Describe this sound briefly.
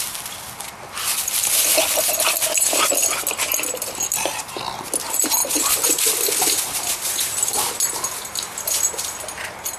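An English bulldog's snuffling and small vocal sounds as she mouths and shoves a rubber ball around. Irregular scuffing and rustling of paws and ball over dry grass and stone paving runs through it.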